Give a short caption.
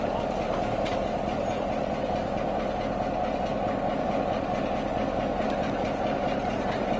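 Victorian Railways T-class diesel-electric locomotive running at low speed, its engine giving a steady drone that grows a little louder as it comes close.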